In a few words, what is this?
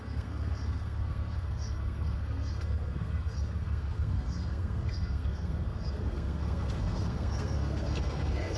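car engine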